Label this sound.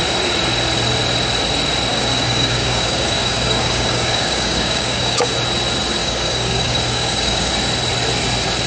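machinery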